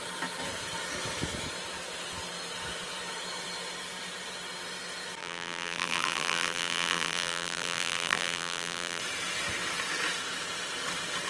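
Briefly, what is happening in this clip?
Bandsaw running with a steady motor hum, its blade cutting through small blocks of wood.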